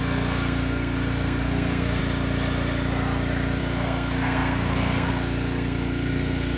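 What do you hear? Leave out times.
Small gasoline engine of a pressure washer running at a steady speed, with the hiss of its water jet.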